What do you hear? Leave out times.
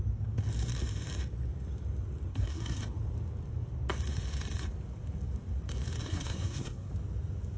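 Stick (arc) welding on a lorry's steel body panel.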